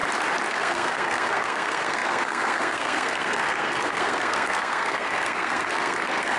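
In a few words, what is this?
applause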